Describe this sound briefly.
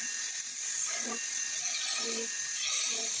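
Small wood lathe running while a hand-held flat steel tool scrapes a spinning wooden tool handle to shape, a steady scraping hiss broken by uneven lower rasps as the edge bites the wood.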